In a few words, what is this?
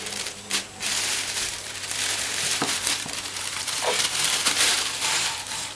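plastic bag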